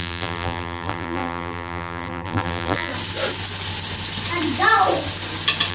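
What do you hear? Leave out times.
Chicken, egg and tomato mixture frying and sizzling in a karahi on a gas burner while being stirred with a spatula.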